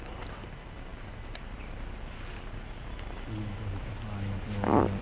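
Steady high-pitched chorus of insects in the undergrowth. A low, steady hum comes in about three seconds in for under two seconds, with a brief burst of noise near the end.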